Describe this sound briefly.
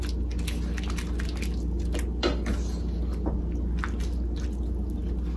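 A wooden spoon stirring a thick chicken and sweet potato curry in a stainless steel pan: faint wet squishing with scattered light scrapes and taps against the pan, over a steady low hum.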